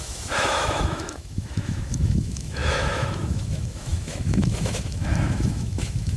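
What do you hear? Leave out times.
Wind buffeting a phone's microphone outdoors in falling snow, a steady low rumble.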